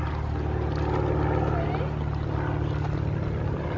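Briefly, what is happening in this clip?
A vehicle engine idling.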